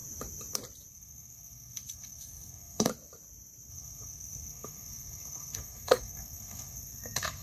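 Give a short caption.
Insects chirring in a steady, high, unbroken drone, with three sharp knocks.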